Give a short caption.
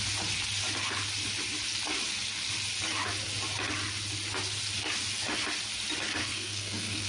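Potato chunks frying in hot mustard oil in a frying pan: a steady sizzle.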